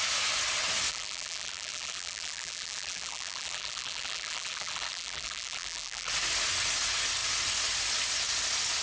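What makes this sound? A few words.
deep frying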